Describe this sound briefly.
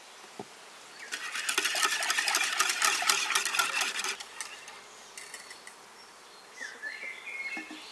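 Wire whisk beating a milky drink mixture in an enamel pot.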